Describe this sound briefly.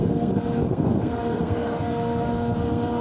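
Self-propelled forage harvester chopping maize: a steady machine drone with a high, even whine on top.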